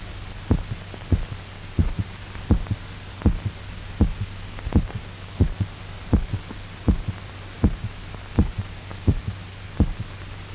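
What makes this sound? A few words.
heartbeat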